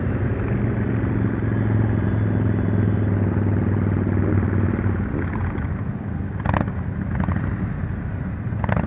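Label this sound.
motorcycle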